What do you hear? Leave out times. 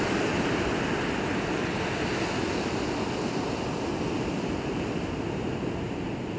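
Steady rushing of sea surf, with no separate wave crashes standing out.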